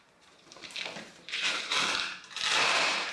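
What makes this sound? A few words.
screws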